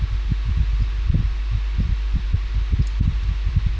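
Steady low electrical hum of the recording setup, with irregular soft low thumps a few times a second.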